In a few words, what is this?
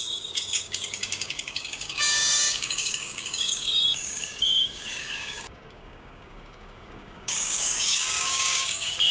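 truck horn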